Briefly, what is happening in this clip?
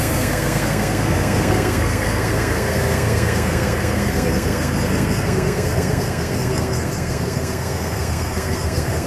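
Diesel engines of heavy earthmoving machinery and dump trucks running, a steady low drone throughout.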